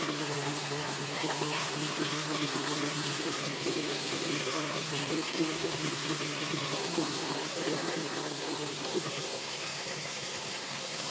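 River water running and trickling steadily, with a faint low steady hum underneath.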